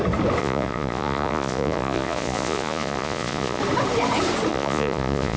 langenfeld, wasserskianlage - langenfeld, wasserski schwungrad
automtische wasserskianlage, nachmittags
hier: schwungrad mit transport der haltebügel
soundmap nrw - sound in public spaces - in & outdoor nearfield recordings